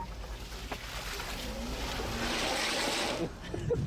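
Golf cart tyres ploughing through a mud puddle: a hiss of spraying water and mud that builds up, is loudest about three seconds in, then stops suddenly, over a steady low hum.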